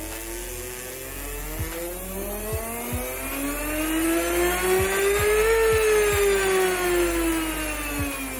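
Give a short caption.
A large brushed DC motor driven by PWM through an H-bridge whines as it spins.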